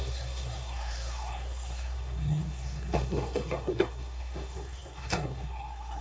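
Mobile crane's engine idling as a steady low rumble. A quick series of knocks comes about two and a half to three and a half seconds in, and one sharp knock a little over four and a half seconds in.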